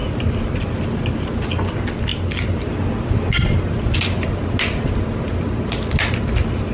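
Cooked Dungeness crab leg shells cracking in the hands: about six sharp snaps, irregularly spaced, starting a few seconds in, the loudest near the end.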